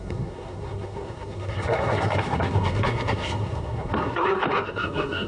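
Bread and a bacon-and-egg filling being pushed and scraped across a wooden chopping board, a rasping rub from about two seconds in and again briefly around four seconds.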